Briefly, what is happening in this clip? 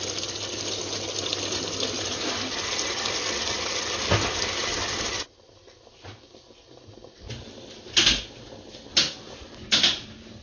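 Pot of chicken and chickpea curry cooking with a steady hiss.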